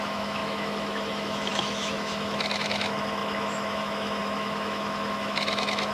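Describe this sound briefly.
A female brambling bathing in a shallow pool.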